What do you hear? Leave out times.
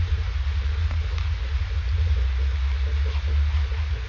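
Steady rain hiss picked up by an outdoor nest webcam, over a constant low rumble, with a few sharp taps of drops hitting close to the microphone.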